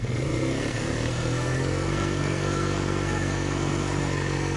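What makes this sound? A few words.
ATV engine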